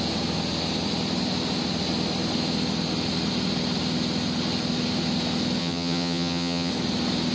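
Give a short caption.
Single-engine light aircraft's engine and propeller droning steadily, heard from inside the cockpit in flight.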